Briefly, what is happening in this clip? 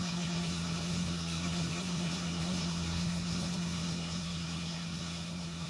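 Lamborghini Aventador's 6.5-litre V12 idling steadily through its exhaust, with no revving.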